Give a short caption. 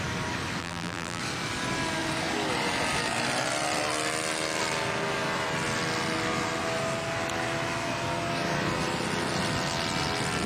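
Engine and propeller of a radio-controlled YAK-54 model aerobatic plane in flight.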